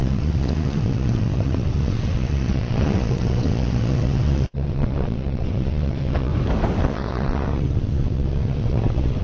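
Wind buffeting the microphone while a motorcycle runs steadily on a wet road, its engine a low hum under the wind noise. The sound cuts out for an instant about halfway.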